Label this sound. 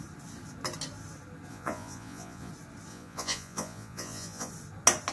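spoon in pan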